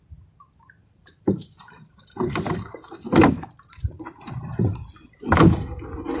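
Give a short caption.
Collapsible net fish traps being handled and folded in a boat.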